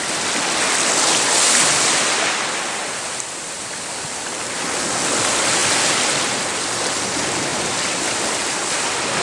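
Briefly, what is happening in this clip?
Small waves washing up a sandy beach.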